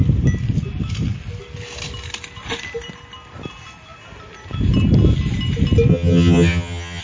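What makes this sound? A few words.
livestock bell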